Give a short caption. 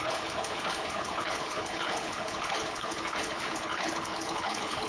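1914 International Harvester Titan 2½ hp hopper-cooled hit-and-miss engine running, with a quick, steady clicking.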